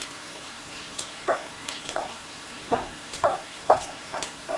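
Green beans being handled and broken by hand over metal bowls, the pieces dropping into the bowl: a string of irregular light clicks and taps that come more often in the second half.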